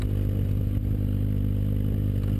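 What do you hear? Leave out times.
Yamaha XJR motorcycle's inline-four engine running under way, with wind noise on the microphone.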